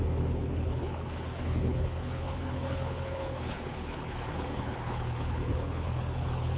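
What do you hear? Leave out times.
Motorboat engine running steadily under way, a constant low hum, with the rush of churning water from the boat's wake.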